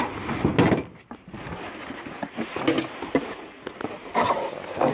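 Cardboard box being handled and opened, then hands rummaging through crumpled newspaper packing with irregular rustles and crinkles, and a thump a little under a second in.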